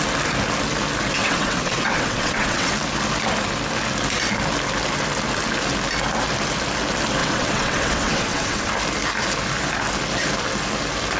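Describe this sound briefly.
Chapagetti noodles and black-bean sauce sizzling in a nonstick frying pan while wooden chopsticks stir and toss them, with frequent sharp clacks of the chopsticks against the pan.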